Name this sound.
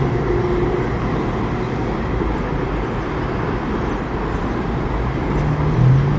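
train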